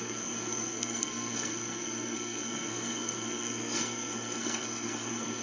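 A steady electrical or machine hum made of several steady tones, with a few faint clicks scattered through it.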